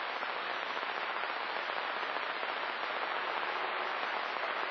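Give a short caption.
A CB radio receiver on channel 28 giving out steady static hiss with its squelch open and no station coming through.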